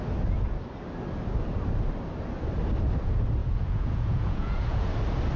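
Ocean surf washing onto a beach, a steady rushing noise, with wind buffeting the microphone.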